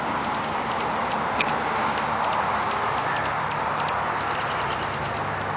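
Hummingbird giving sharp, irregular chip clicks, several a second, with a brief rapid high chatter about three-quarters of the way through.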